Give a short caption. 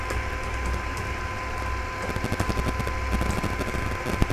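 Typing on a computer keyboard: quick, irregular key clicks over a steady low hum and a faint steady high tone.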